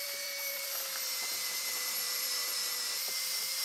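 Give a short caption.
Angle grinder running steadily with a high whine over a hiss, its pitch sagging slightly; a few light knocks on top.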